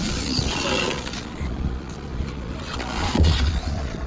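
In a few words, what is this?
sliding door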